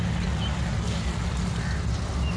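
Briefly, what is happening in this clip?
Outdoor ambience.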